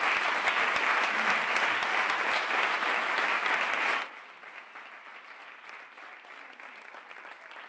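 Audience applauding, a dense clatter of many hands clapping; about four seconds in it drops suddenly to much quieter applause that carries on to the end.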